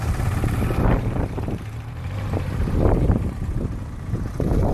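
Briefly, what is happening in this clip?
Motorcycle engines of a Kawasaki Zephyr 550 and a KTM Duke 390 running at low speed as the bikes ride close around, the sound swelling and fading several times as they pass.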